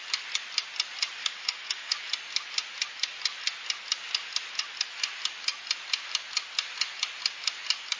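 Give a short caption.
Mechanical wind-up kitchen timer's clockwork ticking: a faint, fast, perfectly even tick as it counts down.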